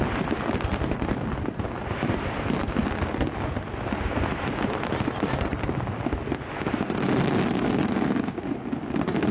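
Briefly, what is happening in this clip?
Fireworks display.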